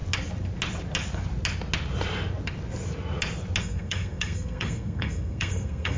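Chalk writing on a blackboard: sharp taps and short scratchy strokes, about two a second, over a steady low hum.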